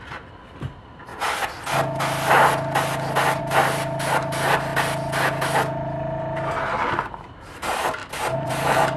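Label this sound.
airbrush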